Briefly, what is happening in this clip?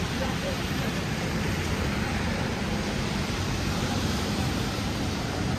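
Steady wet-street ambience in the rain: an even hiss of rain and tyres on wet road under passing traffic, with passers-by talking now and then.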